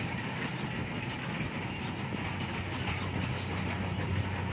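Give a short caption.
Komatsu D31PX crawler bulldozer at work: its diesel engine runs with a steady drone under the clanking rattle of its steel tracks.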